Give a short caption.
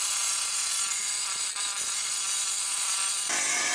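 Rapid hand-hammer blows on a quarter-inch steel plate lying over an anvil, putting a hammered texture on it, with the plate ringing. In long stretches the blows come so fast they run together into a steady din.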